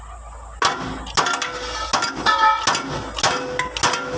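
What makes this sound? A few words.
metal tool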